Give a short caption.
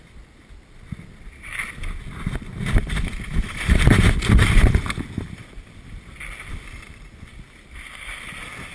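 Skis scraping and hissing over tracked, cut-up snow in irregular swells with each turn.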